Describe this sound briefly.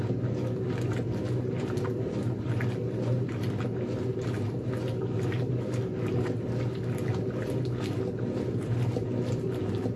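1957 Blackstone 350 automatic washer in its wash agitation: the motor and transmission give a steady low hum, and soapy water sloshes and splashes around the clothes in the stainless tub.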